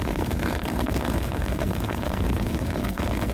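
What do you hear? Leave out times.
Spring rain falling and pattering.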